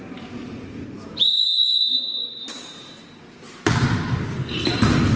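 Referee's whistle blown once, a single steady note of just over a second, the signal to serve. A couple of seconds later comes the sharp thud of a volleyball being struck, then players calling out in the echoing gym.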